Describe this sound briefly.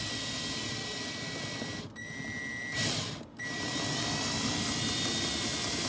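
Cordless drill running, boring a pilot hole up through the RV's ceiling. Its motor gives a steady high whine that stops briefly a few times as the trigger is let off.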